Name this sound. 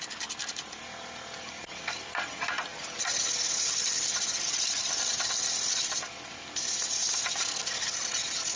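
hand sanding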